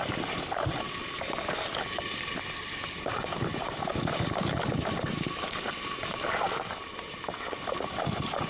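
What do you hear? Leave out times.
Cake batter being stirred by hand in a bowl: quick, irregular clicks and scrapes of the utensil against the bowl, with a wet sound of the soft batter.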